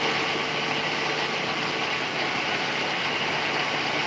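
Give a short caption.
Tractor engine under steady load driving a paddy thresher through its PTO shaft, with the thresher's drum, fan and belts running continuously as rice straw is blown out. An even, unbroken machine noise with a few faint steady tones.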